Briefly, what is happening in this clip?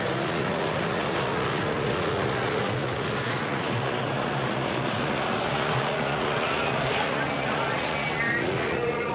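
Several sport mod dirt track race cars' V8 engines running hard around the oval. The engine note rises and falls in pitch as the cars pass and throttle through the turns.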